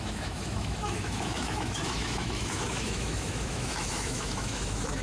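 A bicycle carrying several riders rolling over a rough dirt road: a steady low rumble with a few faint clicks.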